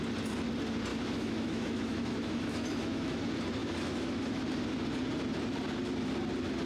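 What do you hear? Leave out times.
Racing car engine running at a steady speed.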